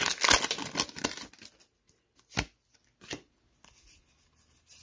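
Foil Pokémon booster pack wrapper crinkling and tearing as it is pulled open, for about the first second and a half. Then a few soft taps as the cards are taken out and handled.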